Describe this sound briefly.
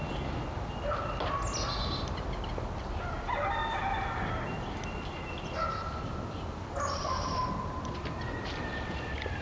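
Several wild birds calling around a backyard.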